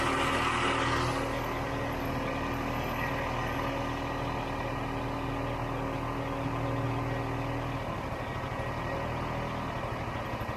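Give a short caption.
Snowmobile engine idling steadily.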